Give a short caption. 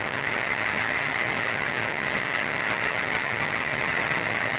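Steady running noise of an induction cap-sealing line: the induction cap sealer and its bottle conveyor, a constant hiss with a strong high band.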